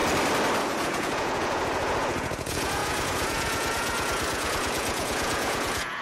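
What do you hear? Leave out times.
Several Thompson submachine guns firing long, continuous automatic bursts.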